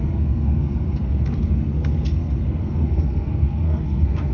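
Steady low cabin rumble inside a Boeing 737-700 rolling slowly on the ground, from its engines at idle and the air conditioning, with a faint steady tone and a few faint clicks.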